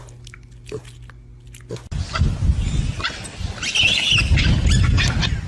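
A piglet chewing, heard as soft clicking crunches over a low hum. About two seconds in, this cuts to louder outdoor noise with knocks and a brief wavering high-pitched sound about four seconds in.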